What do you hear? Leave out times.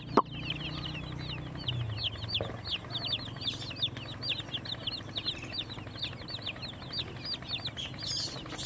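A flock of baby chicks peeping continuously, a dense stream of high, short, falling peeps.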